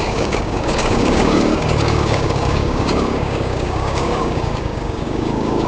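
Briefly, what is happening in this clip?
Honda Pop's small single-cylinder four-stroke engine pulling under load on a rocky dirt track.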